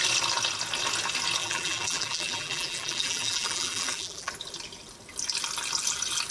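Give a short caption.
Liquid pouring and splashing into a plastic bucket as oak-bark tannin solution is added: a long steady pour, a shorter one, a couple of knocks.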